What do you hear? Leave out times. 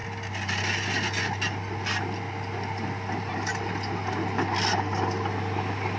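Diesel engine of heavy earthmoving machinery running steadily, with scattered scrapes and knocks.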